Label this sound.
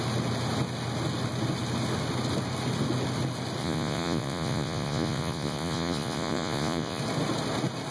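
rain on car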